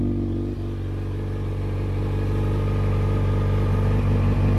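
1993 Honda CBR900RR's inline-four engine idling steadily, warmed up with the choke off.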